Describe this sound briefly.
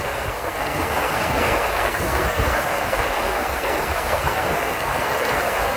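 Steady rush of a fast-flowing river over a riffle, with wind buffeting the microphone in low, uneven gusts.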